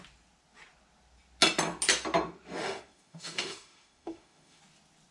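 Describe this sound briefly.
Crockery and a spatula clattering and knocking.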